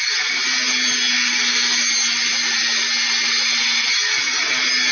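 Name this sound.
angle grinder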